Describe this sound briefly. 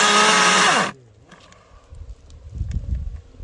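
Greenworks cordless electric chainsaw cutting into a thick tree trunk, its motor pitch dipping and recovering under load.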